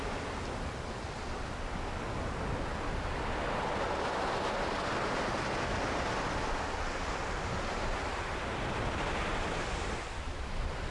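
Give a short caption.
Small sea waves breaking on a sandy beach.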